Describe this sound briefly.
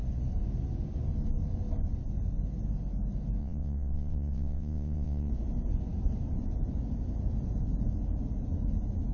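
Car engine running and tyres rumbling on the road, heard from inside the cabin as a steady low hum.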